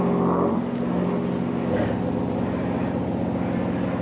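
Marine diesel engine of a fishing vessel running steadily as it sits in a lock chamber. Its note shifts about a second in and again about two seconds in.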